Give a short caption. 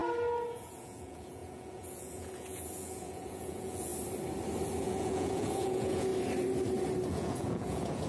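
WAP-7 electric locomotive's air horn honking madly: a held blast.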